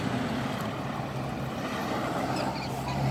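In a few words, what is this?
road traffic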